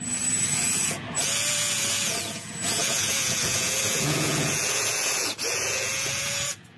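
Cordless drill boring a hole up through wooden roof boards from below, marking where the exhaust vent will go through the roof, until the bit breaks through to daylight. It runs with a steady whine in four spurts, with brief pauses between them.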